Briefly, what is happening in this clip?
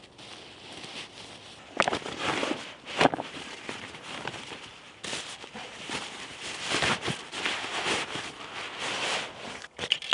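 Camping gear being packed away: irregular rustling and crinkling of fabric and bags, broken by a few sharp clicks.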